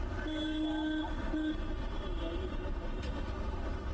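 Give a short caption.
Wind rushing over the microphone of a moving bicycle in busy street traffic.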